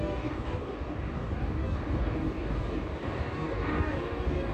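Steady low rumble of motor traffic on a main road.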